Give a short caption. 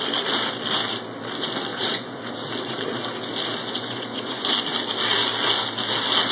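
Clear plastic bag crinkling and rustling irregularly as it is handled and pulled off an amplifier.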